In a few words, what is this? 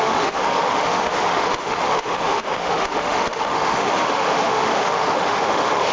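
river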